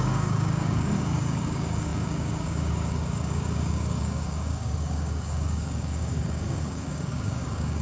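Steady outdoor background: a constant high-pitched insect buzz over a low, even hum.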